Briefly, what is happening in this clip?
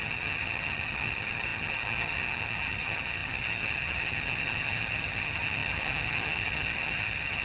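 Motorcycle riding along at steady speed, heard from an onboard camera: a steady rush of wind over the microphone with a low rumble from the bike beneath it.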